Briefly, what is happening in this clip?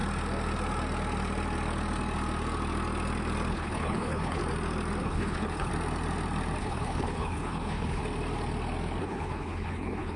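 Eicher 551 Super Plus tractor's diesel engine running at a steady speed while working a rotavator and seed drill.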